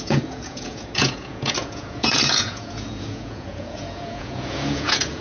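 Small metal tools and parts clinking and clattering on a workbench as they are handled. There are several separate clinks, a louder half-second rattle about two seconds in, and a last sharp clink near the end.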